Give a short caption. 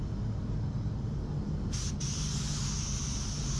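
Iwata W300 gravity-feed spot-repair spray gun hissing as it sprays clear coat in passes.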